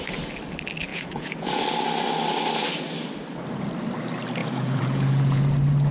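A motorboat engine hums steadily on the lake, growing louder from about four seconds in. Before it, two short bursts of noise, a brief one at the start and a longer one about a second in.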